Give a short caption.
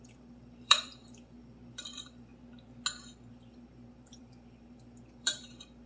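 Metal spoon and fork clinking against a plate while eating fried rice: five sharp clinks.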